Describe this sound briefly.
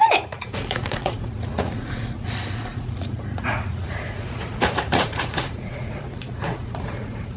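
Gift wrapping paper rustling and crinkling in short bursts as a baby's hands pull at a wrapped present.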